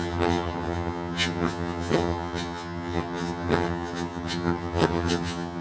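Tennis rally on a hard court: sharp knocks of rackets striking the ball and the ball bouncing, irregularly spaced, between the scuffs and steps of the player's shoes moving on the court.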